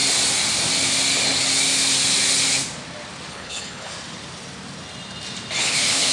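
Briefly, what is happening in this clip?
Pressure washer gun spraying a car with a steady hiss over the hum of its pump.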